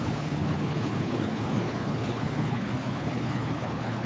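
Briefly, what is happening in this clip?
Two jet skis' engines running over rough, choppy water, their hum mixed with waves and wind.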